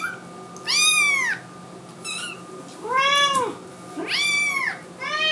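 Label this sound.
cat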